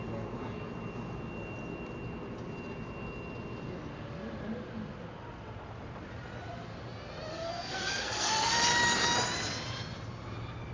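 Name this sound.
electric motorcycle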